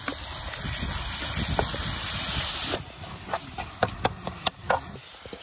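Chopped tomatoes hitting hot oil and fried onions in a black iron kadai, sizzling loudly; the sizzle cuts off suddenly about two and a half seconds in. A metal ladle then clinks and scrapes against the pan while the frying goes on more quietly.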